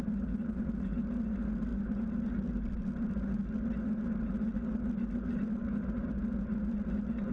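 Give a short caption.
Steady wind and rolling noise of a moving bicycle, its knobby tyre on asphalt, picked up by a handlebar-mounted camera: a constant low hum and rumble.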